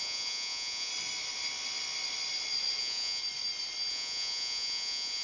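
Hydraulic pump motor of a JDM-196 RC recovery truck running with a steady high whine as the flatbed slides back and tilts down under load.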